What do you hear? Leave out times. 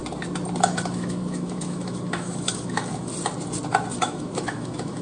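Uncooked rice tipped from a glass bowl into a pot of hot water, with many irregular light clicks and taps of glass and utensils against the bowl and pot.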